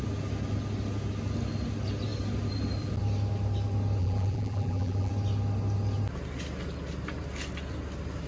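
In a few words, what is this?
wood fire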